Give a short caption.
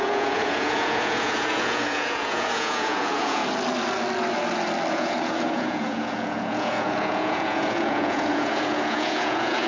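A pack of NASCAR Late Model stock cars' V8 engines running at racing speed, loud and steady, the engine note slowly dipping and climbing in pitch as the cars circle the oval.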